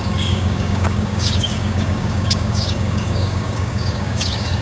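Small birds chirping repeatedly over a steady low drone.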